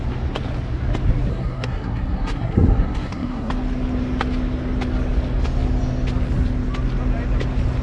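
Walking footsteps on stone steps and paving, an even sharp tread about one and a half steps a second, over steady outdoor rumble. A steady low hum joins about one and a half seconds in.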